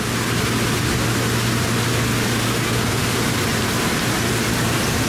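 Steady outdoor ambient noise: an even hiss with a low hum underneath, fading in at the very start.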